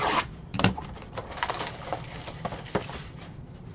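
Cardboard trading-card box being handled and opened: rustling and scraping against the table and hands, with a louder rustle at the start and a sharp tick a little under a second in, then lighter rustling.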